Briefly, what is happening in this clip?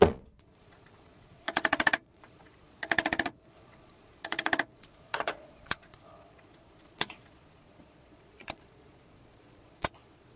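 Wooden mallet knocking on a wooden window frame.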